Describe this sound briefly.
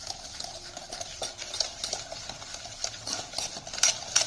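Metal wire whisk beating ghee and powdered sugar in a bowl: rapid, irregular clicks and scrapes of the wires against the bowl, creaming the two together.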